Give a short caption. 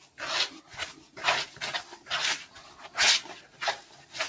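Hands kneading a floury flour-and-milk dough in a plastic bowl.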